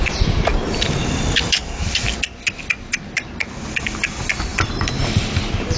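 An animal, being scratched on the belly by hand, making runs of short, sharp clicks, about five a second, with a pause of about a second near the start.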